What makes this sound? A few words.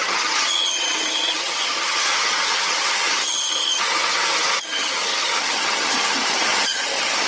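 table saw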